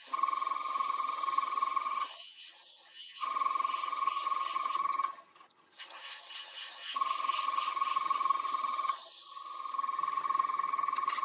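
Airbrush spraying in four bursts of about two seconds each: a steady high whistle over a hiss of air, with short pauses between.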